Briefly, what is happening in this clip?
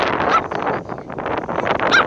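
Chihuahua yelping.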